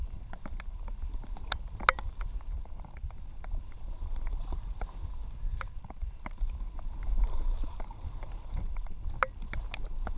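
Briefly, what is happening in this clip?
Paddling an inflatable kayak along a shallow brook.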